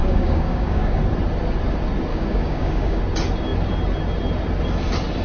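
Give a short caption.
Interior of a Scania K280UB city bus: its 9.3-litre five-cylinder diesel and road noise make a steady low rumble as the bus comes to a halt.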